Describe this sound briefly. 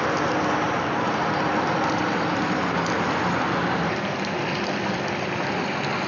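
Small wood and twig campfire crackling.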